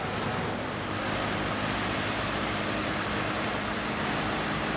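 MAN concrete mixer truck driving on a road: a steady low engine hum under a wide, even hiss of road and wind noise.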